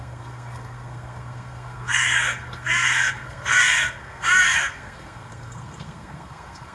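A crow cawing four times in a row, harsh calls about a second apart.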